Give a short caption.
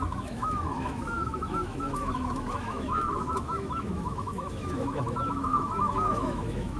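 A chorus of many caged zebra doves (perkutut) cooing at once. Their short, arching coos overlap in an unbroken stream over a steady low background noise.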